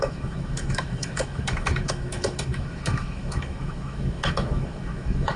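Computer keyboard being typed on: a quick run of keystrokes entering a password in the first three seconds, then a few single key or button clicks near the end, over a low steady hum.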